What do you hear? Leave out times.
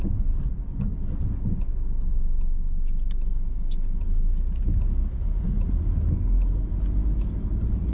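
Car interior sound while driving: a steady deep rumble of engine and tyres, with the engine note rising several times as the car accelerates.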